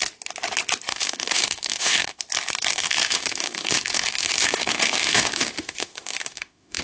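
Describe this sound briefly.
Foil wrapper of an O-Pee-Chee Glossy hockey card pack crinkling and tearing as it is ripped open by hand.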